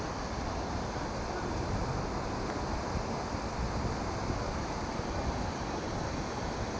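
Steady rushing noise of wind buffeting the action camera's microphone, gusting unevenly in the low end.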